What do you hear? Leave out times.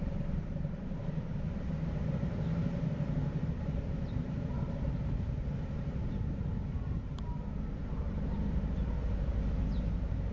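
Car ferry Ishitegawa's diesel engines running steadily under way as it pulls away from the pier, a continuous low rumble with propeller wash.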